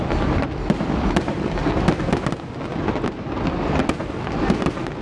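Aerial firework shells bursting in quick, irregular succession: about a dozen sharp bangs over a continuous rumble and crackle.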